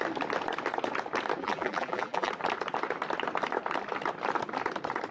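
Crowd applauding, with many hands clapping densely and without a break.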